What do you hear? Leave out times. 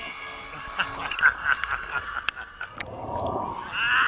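Swimming-pool water sloshing and bubbling around a waterproof camera as it dips under the surface, comes up and goes half under again.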